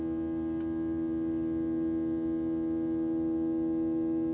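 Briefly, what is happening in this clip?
Boeing 737-800's CFM56-7B turbofan engines heard inside the cabin: a steady drone of several held tones, the strongest a low hum, over a low rumble.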